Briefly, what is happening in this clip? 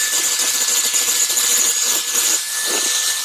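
Electric angle grinder running with its disc against a rusty steel C clamp, grinding the metal: a steady high whine over a harsh grinding noise, dipping briefly several times as the disc eases off.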